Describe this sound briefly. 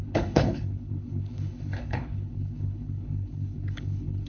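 Glass pot lid lifted off a stainless steel cooking pot and the pot handled.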